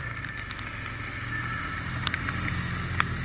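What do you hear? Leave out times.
ATV engine running as the quad drives through shallow floodwater and mud, with many sharp ticks in the first part.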